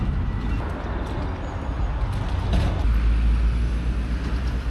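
A heavy vehicle's engine running, heard as a steady low rumble that grows stronger about three seconds in.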